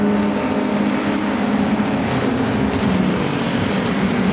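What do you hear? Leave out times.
Several open-wheel formula race cars lapping at speed, their engines running at high revs with overlapping notes that rise and fall as the cars pass, brake and accelerate.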